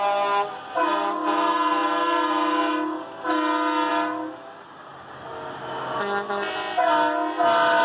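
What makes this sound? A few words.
air horn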